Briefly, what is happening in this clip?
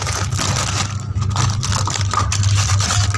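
Hands handling small plastic toys and packaging on a hard floor: scattered taps, clicks and rustling, over a steady low hum.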